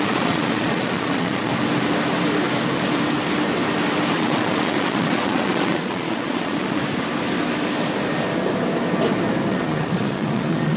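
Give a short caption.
River sightseeing boat under way: water rushing and churning in the propeller wake over the steady hum of the boat's engine.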